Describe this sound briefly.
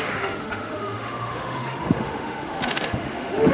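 A siren wailing slowly.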